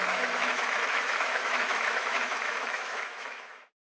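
Large audience applauding, a dense, even clatter of many hands clapping, fading out about three seconds in and gone just before the end.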